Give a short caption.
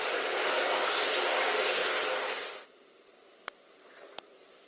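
Tap running steadily into a bathtub.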